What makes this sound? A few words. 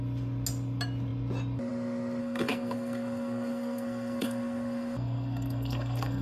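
induction cooktop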